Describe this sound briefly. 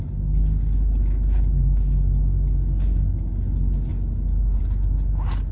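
Car running, heard from inside the cabin.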